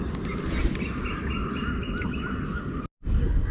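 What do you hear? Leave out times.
Crows cawing over and over, a run of short arched calls, over a low steady rumble.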